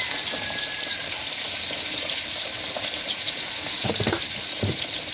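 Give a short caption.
Steady sizzling hiss of a pot cooking on the stove.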